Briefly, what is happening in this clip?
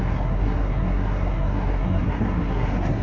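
Freeway traffic with semi trucks passing close by: a steady rush of tyre and engine noise over a constant low rumble.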